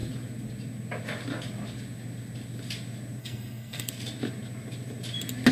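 Steady low electrical hum of room tone, with a few faint scattered clicks and one sharper click near the end.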